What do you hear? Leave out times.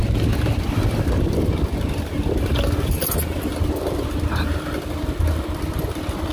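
Low rumble of wind on the microphone and a bicycle rolling along a concrete sidewalk.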